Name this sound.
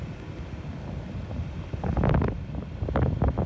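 wind noise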